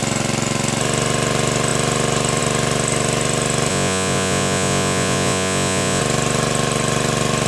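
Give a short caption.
Portable engine-driven water pump running steadily at a constant speed, with the rush of water from its outlet hose.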